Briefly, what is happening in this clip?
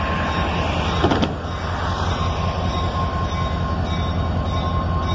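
EMD GP30 diesel locomotive approaching slowly, its engine giving a steady low rumble.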